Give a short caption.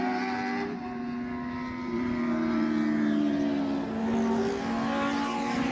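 Several race car engines running at speed, their pitches rising and falling against one another as cars pass.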